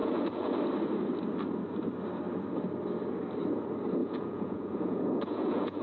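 Steady rushing noise with a few sharp cracks of rifle fire scattered through it, more of them near the end.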